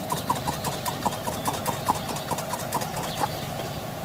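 Hand-squeezed vacuum pump brake bleeder being pumped in quick strokes to pressurise a fuel-injector flushing rig, a faint rhythmic clicking about four times a second that fades and stops near the end.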